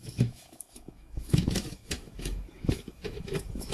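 Snap-on lid of a plastic fermentation bucket being pried open by hand: an irregular run of sharp plastic clicks, cracks and knocks.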